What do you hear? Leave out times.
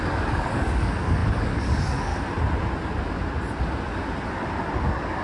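Road traffic: a steady rumble of passing cars.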